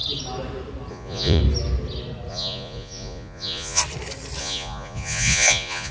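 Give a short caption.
A steel tape measure's blade sliding back into its case and snapping shut with one sharp click.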